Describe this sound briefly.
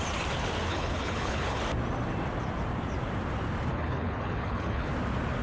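Wind rumbling on the microphone over the rush of a shallow, stony river.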